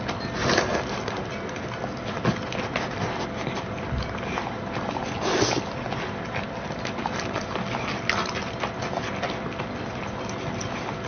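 Welsh corgi licking and eating soy pulp from a plate: a steady run of small wet licks and smacks. There are two louder scuffs, about half a second in and near the middle.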